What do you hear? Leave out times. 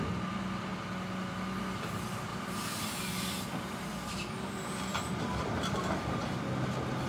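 Cat 326F L tracked excavator's diesel engine running while the hydraulics move the boom, stick and tilting bucket.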